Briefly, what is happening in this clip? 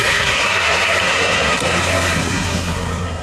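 Motorcycle engine revving.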